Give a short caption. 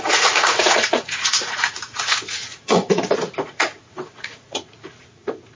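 Crinkling and rustling of something handled in the hands.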